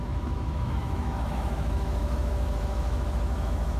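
City street traffic: a steady rumble of vehicles with a few faint steady tones above it.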